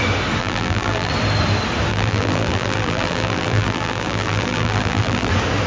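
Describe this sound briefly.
Steady background noise: an even hiss with a low hum underneath.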